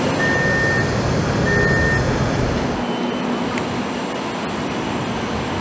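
Shipyard gantry crane's warning alarm beeping, two long high beeps about a second apart, over steady outdoor yard noise and low rumble.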